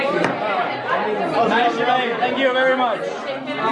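Several people chattering at once in a large room, with one sharp click about half a second in.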